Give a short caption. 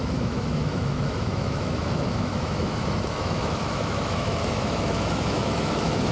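Heavy snow-clearing machine's engine running close by.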